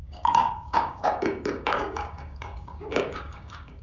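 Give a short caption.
Bites and chewing of dry, crumbly chalk clay chunks spread with cream.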